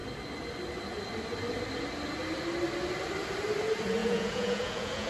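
Uijeongbu light rail train pulling out of the station, its motor whine rising steadily in pitch as it accelerates. A low steady hum joins about four seconds in.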